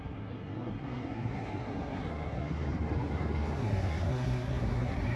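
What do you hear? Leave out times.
A motor vehicle passing.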